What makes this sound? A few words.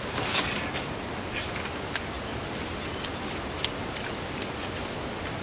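rustling leaves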